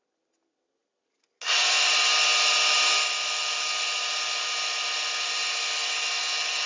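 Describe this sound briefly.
Machine spindle turning a small twist drill into white plastic.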